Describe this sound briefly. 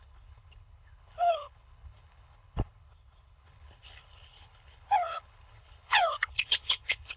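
A young macaque giving short, high squeaky calls that fall in pitch, about a dozen spread through.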